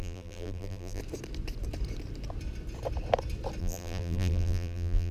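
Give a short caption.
A moving tuk-tuk rattles over a concrete street: a steady low rumble with a run of quick, irregular light clicks and knocks.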